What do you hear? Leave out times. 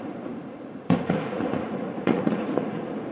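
Aerial firework shells bursting at a distance: five loud bangs, the last two close together, with smaller pops between. Each bang is trailed by a rolling echo.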